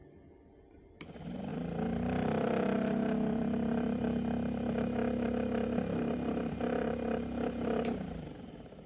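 Salvaged washing machine motor run on 24 volts from two batteries in series: a click about a second in, then it spins up with a rising whine and runs steadily at speed. A second click comes near the end, and the motor winds down.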